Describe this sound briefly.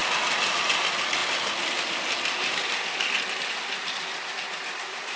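Battery-powered Plarail toy trains running on plastic track.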